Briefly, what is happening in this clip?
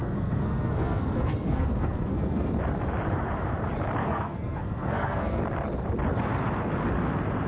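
Heavy wind buffeting on an action camera's microphone, mixed with the rushing hiss of a single water ski cutting across the water at towing speed. The rush swells and dips as the ski carves across the wake and throws spray.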